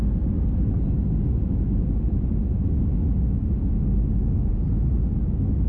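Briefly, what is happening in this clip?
Steady rumble of a jet airliner's cabin in flight: engine and airflow noise, heavy in the low end, unchanging throughout.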